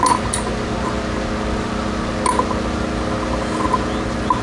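A handful of light clicks and taps as a cap is worked onto the end of a Maytag 72 engine's mixing tube by a gloved hand, the sharpest about halfway through, over a steady low hum.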